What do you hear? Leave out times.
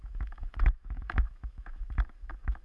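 Mountain bike riding over rough forest singletrack: a constant irregular clatter of knocks and rattles from the bike and camera as they jolt over the ground, over a steady low rumble.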